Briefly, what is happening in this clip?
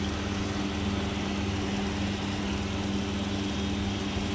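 Steady, even machine hum from a running motor, holding the same low pitch throughout.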